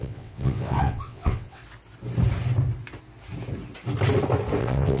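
A dog whining and whimpering several times.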